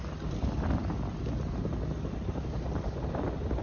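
Motorcycle running while being ridden, mixed with steady low wind rumble buffeting the rider's microphone.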